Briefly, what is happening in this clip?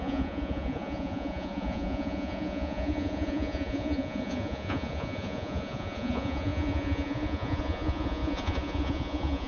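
JCB 86C-1 midi excavator's diesel engine running, with a steady low hum and a higher tone that rises and falls now and then.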